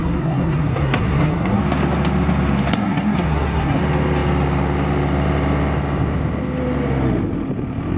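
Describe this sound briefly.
Case 1845C skid steer's four-cylinder diesel engine running as the machine drives and works.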